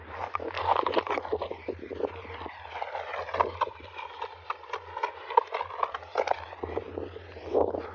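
Irregular scraping, rustling and short knocks as a hooked snakehead is hauled out of the water through grass and onto a dirt bank.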